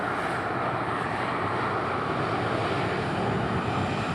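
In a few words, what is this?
jet engine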